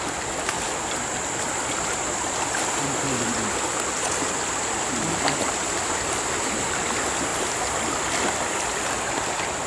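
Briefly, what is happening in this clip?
Small river in flood, muddy water rushing steadily past the bank, with a steady thin high-pitched tone above it and a few faint clicks.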